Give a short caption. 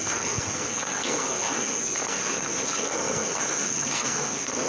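Footsteps crunching on a leaf-litter trail, a few faint irregular steps, over a steady high-pitched insect drone.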